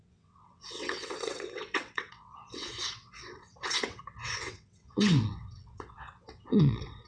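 Close-up chewing of a green-lip mussel: wet, smacking mouth sounds in short bursts, with two brief falling hums of the voice near the end.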